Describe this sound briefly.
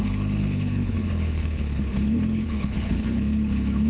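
Polaris RZR 800's twin-cylinder four-stroke engine running under way, heard from inside the cab.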